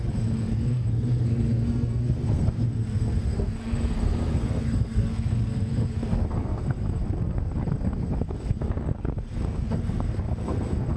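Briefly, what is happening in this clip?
Hexacopter drone's rotors running steadily, picked up by the GoPro microphones mounted on it, with heavy wind buffeting and a thin, steady high whine.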